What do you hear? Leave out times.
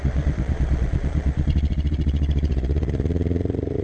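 Suzuki GS500's air-cooled parallel-twin engine through a Dominator GP1 aftermarket exhaust.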